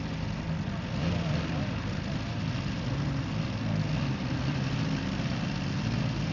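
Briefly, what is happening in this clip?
Petrol engines of large-scale model biplanes running steadily at low throttle.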